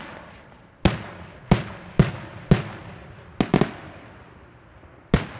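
Aerial firework shells bursting overhead: a string of about eight sharp, echoing bangs at irregular intervals, with a quick double bang about three and a half seconds in.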